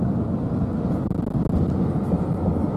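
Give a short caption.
Steady low road and engine rumble of a car driving along, heard from inside the cabin.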